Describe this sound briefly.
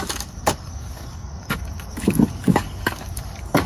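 Split firewood pieces knocking against each other as they are lifted from a pile and stacked into a wooden bundling frame.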